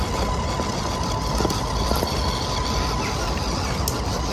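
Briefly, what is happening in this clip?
Electric drive motor and gearbox of an Amewi Gallop 2 RC crawler whining as it drives over soil and climbs a dirt slope, with a faint steady high whine running under the noise.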